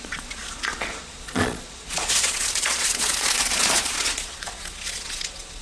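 A single sharp knock a little under one and a half seconds in, then a thin plastic sheet crinkling as it is spread and pressed by hand over wet acrylic paint on paper.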